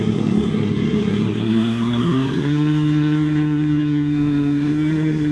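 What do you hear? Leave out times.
Ursus Limited Super Stock pulling tractor's engine at full throttle under load while pulling the sled.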